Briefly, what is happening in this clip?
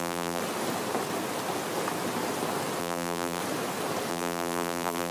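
Steady rain falling: an even, unbroken hiss with scattered light taps of drops.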